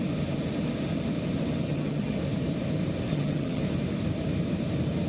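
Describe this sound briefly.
Boeing 929 jetfoil's gas turbines (Allison 501-KF) driving its waterjets, a steady drone with a constant high whine above it.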